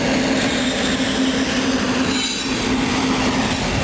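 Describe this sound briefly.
High-speed electric train rolling slowly into a station platform.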